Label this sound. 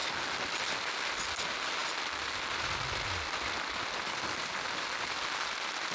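rain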